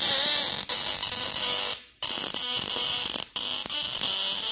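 Small Bluetooth Tesla coil speaker arcing from the points of a star-shaped PCB ornament: a steady static-like hiss and buzz with faint wavering tones. It drops out briefly twice.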